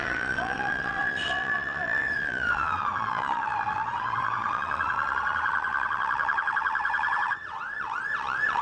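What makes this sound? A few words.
siren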